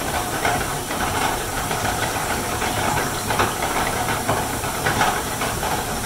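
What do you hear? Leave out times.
Pressure canner venting: a steady hiss of steam escaping from the open vent pipe as the water inside boils, building to a full vent before the weighted gauge goes on. A few faint light clicks sound through it.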